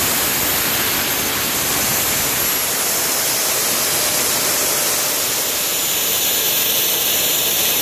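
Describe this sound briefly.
Homemade jet engine running with a loud rushing noise and a high turbine whine.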